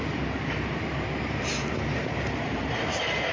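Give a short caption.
Steady low mechanical rumble of a cruise ship's machinery while it docks.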